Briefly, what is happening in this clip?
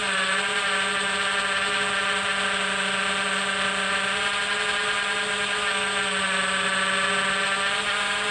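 Electric motors and propellers of a small radio-controlled aircraft whining steadily, close to the onboard camera. The pitch swings up and down several times with the throttle, over a thin steady high tone.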